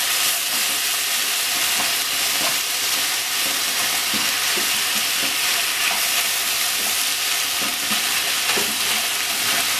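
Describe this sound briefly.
Sliced pork and onion stir-frying in oil in a frying pan, a steady sizzle under scattered taps and scrapes as wooden cooking chopsticks stir the food against the pan.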